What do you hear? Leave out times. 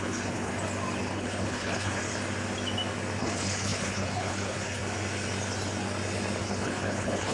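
A steady low mechanical hum over an even background hiss, unchanging in level throughout.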